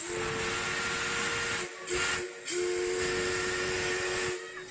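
Steam whistle of the DT668 steam locomotive, a D51-class 2-8-2, blowing a two-note chord in three blasts, long, short and long, as the engine starts off. Steam hisses steadily under the whistle.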